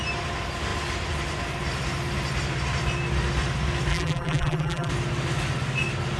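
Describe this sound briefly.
Loaded coal hopper cars rolling slowly by on a curve: a steady low rumble of steel wheels on rail, with faint thin squeals from the wheels.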